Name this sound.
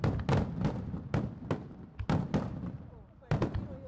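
fireworks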